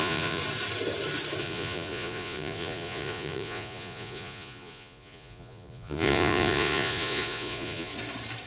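Two 1989 Kohler Dexter urinals flushing one after the other. Each flush starts suddenly with a loud rush of water that tapers away. The second begins about six seconds in.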